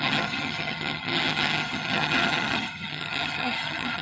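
Car radio FM reception of a weak long-distance station carried by tropospheric ducting: a steady hiss of static with faint fragments of the station's audio breaking through.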